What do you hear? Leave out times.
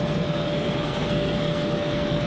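Snack pellet production-line machinery running: a constant mechanical hum and rush of motors and fans.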